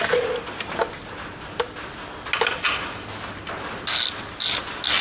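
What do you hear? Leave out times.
Small hand ratchet turning a clutch-cover bolt down into the flywheel. A few scattered metal clicks and clinks come first.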